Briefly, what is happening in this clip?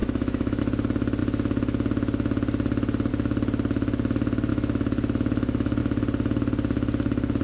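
Snow bike engine idling steadily.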